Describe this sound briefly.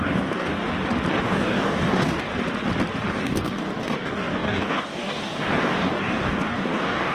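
Wind rushing and buffeting over the microphone of a handlebar-mounted camera on a moving road bike, mixed with tyre noise from the road.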